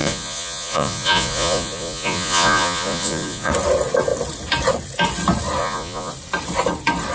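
Wooden spatula stirring strips of watermelon rind in a stainless steel pot, with irregular knocks and scrapes against the pot over a soft sizzle as the rind sautés.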